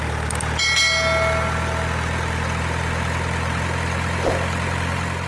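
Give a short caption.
Heavy truck engine running steadily.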